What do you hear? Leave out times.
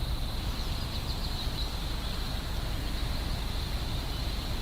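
Outdoor ambience dominated by wind rumbling and buffeting on the microphone.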